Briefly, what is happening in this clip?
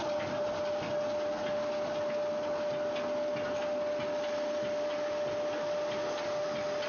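Veneer peeling and clipping lathe running: steady machine noise with a constant whine and scattered small wooden knocks.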